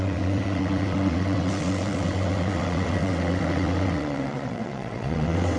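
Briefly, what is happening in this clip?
Heavy diesel truck engine pulling uphill under load with a steady low drone.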